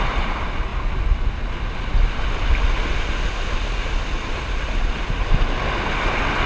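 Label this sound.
ocean waves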